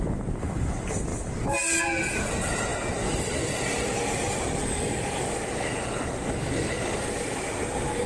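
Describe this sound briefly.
JR East E721-series and 701-series electric trains running through a level crossing, with wheels clattering over the rails and a steady rumble.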